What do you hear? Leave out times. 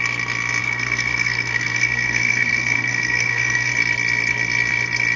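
Small electric vacuum pump running steadily, with a high whine over a low hum, drawing vacuum on a vacuum wiper motor.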